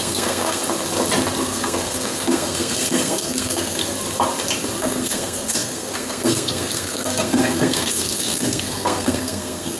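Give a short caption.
Cornflour-battered cauliflower florets sizzling and crackling in hot deep-frying oil in a steel pan. A metal slotted spoon scrapes and clicks against the pan as the pieces are lifted out.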